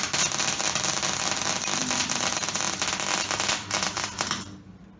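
Electric arc welder crackling steadily while welding laser-cut metal parts; the arc stops near the end.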